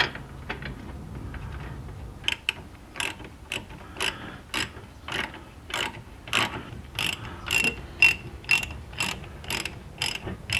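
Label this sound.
ratchet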